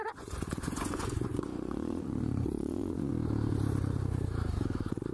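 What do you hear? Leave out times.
2015 SSR 125cc pit bike's single-cylinder four-stroke engine running under throttle, its note rising and falling as it is revved through a wheelie.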